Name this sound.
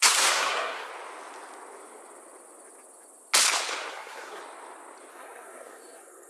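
shotgun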